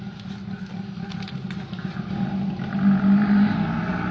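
An engine running steadily with a low hum, growing louder about three seconds in, with a few light clicks in the first two seconds.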